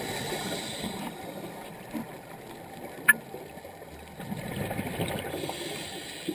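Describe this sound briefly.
A scuba diver's breathing heard underwater.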